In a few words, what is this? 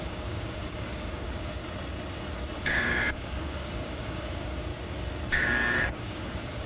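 bell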